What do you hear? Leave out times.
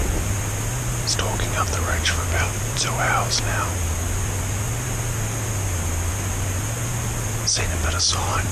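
A man whispering faintly over a quiet background.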